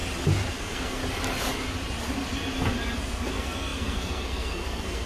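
Cabin noise of a 2018 Daewoo NEW BS090 city bus under way: the steady low rumble of its CNG engine and running gear. A sharp thump comes about half a second in, and a lighter knock near three seconds.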